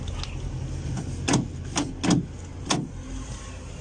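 A run of sharp clicks from a van sliding door's plastic inside handle being worked, over a low steady hum; with the child lock on, the latch does not release.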